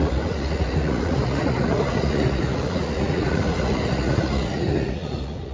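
Amtrak bilevel passenger cars rushing past at speed: a steady rumble of wheels on rail, with the last of the locomotive's horn blast cutting off just as it begins. The noise fades about five seconds in as the end of the train goes by.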